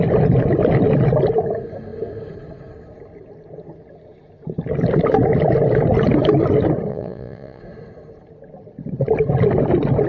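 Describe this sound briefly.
A scuba diver's exhaled breath bubbling out of the regulator underwater.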